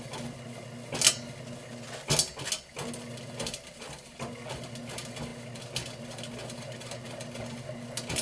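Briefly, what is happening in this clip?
Electric drum drain auger running steadily as its spinning cable is fed by hand into a drain cleanout, with irregular sharp clicks and knocks over the motor's hum.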